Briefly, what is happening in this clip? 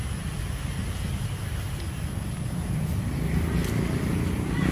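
Steady low outdoor rumble.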